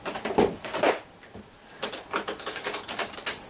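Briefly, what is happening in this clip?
A hard-shell banjo case being shut: the lid pressed down and its metal latches fastened, giving an irregular series of clicks and knocks with a few sharper snaps.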